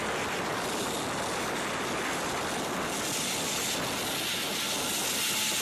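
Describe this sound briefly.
Twin TF34 turbofan engines of A-10 Thunderbolt II jets running as the aircraft taxi: a steady jet rush with a high whine.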